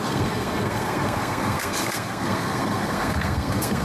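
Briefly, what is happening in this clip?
GÜR-İŞ PS-ROLL 420 plastic bag-making machine running: a steady mechanical hum with a faint whine, broken by a few sharp clicks and knocks.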